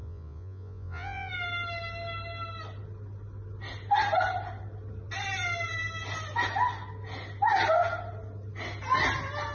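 A tabby cat meowing again and again: long, drawn-out calls with short gaps between them. The two calls about four and eight seconds in are sharper and louder than the rest.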